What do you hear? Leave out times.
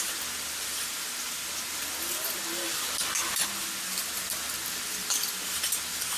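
Small wooden model-ship parts and a wooden glue applicator stick being handled while wood glue is applied, giving a few sharp clicks and taps over a steady hiss.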